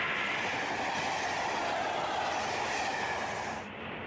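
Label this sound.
train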